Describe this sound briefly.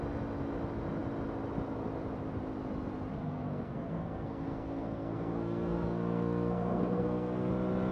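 Aprilia Tuono 660's parallel-twin engine running under way.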